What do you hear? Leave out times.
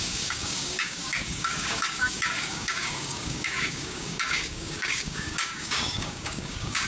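Metal spatula scraping and clanking against a wok as char koay teow noodles are stir-fried.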